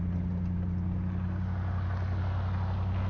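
Pickup truck driving on a dirt mountain road, heard from inside the cab: a steady low engine drone with road and tyre noise.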